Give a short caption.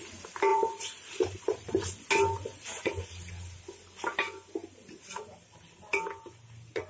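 Wooden spatula stirring and scraping a ginger-garlic, chilli and mint paste with fried onions in an aluminium pot, knocking against the pot's side many times, some knocks leaving a short metallic ring.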